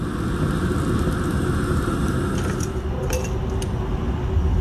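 Steady rush of a gas camp stove burner. About three seconds in come a few light metallic clinks as metal tongs set charcoal briquettes on the cast iron Dutch oven lid.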